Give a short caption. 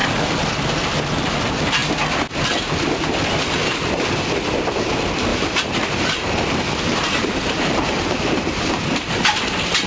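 Steam locomotive V-820 running under way, heard from inside its cab: a loud, steady din of the engine and wheels clattering over the rails, with occasional sharp clanks.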